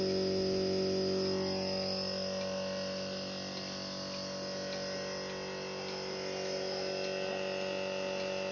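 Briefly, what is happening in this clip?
Portable milking machine's electric motor and vacuum pump running steadily with a constant hum.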